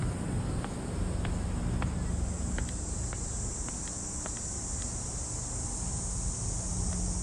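Cicadas droning, a steady high-pitched buzz that swells in about two seconds in, over a constant low rumble.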